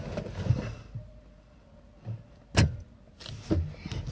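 Handling noise from a phone being moved and repositioned against a car's steering wheel: scattered rubs and light bumps, with one sharp knock a little past halfway.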